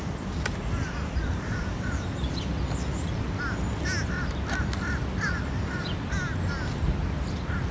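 Crows giving short repeated calls, several a second, over a steady low rumble, with a few faint clicks of a beak pecking at a plastic container.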